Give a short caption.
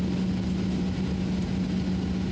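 Steady drone of a Boeing 737 heard from inside the passenger cabin: engine and airflow noise with a constant low hum that does not rise or fall.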